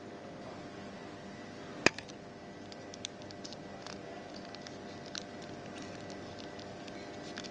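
Paper receipt being folded and creased by hand, with short crisp clicks of the paper, the sharpest and loudest about one and a half seconds in, over a steady background hum.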